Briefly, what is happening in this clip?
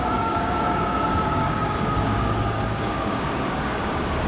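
Traffic rumble on a jammed city street while FDNY fire apparatus sound their warning devices.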